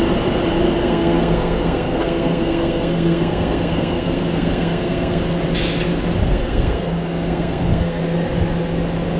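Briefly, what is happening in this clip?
London Overground Class 710 electric train arriving at the platform.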